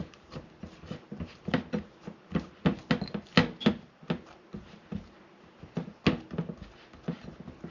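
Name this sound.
water tap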